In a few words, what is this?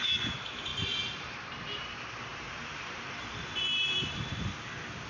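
traffic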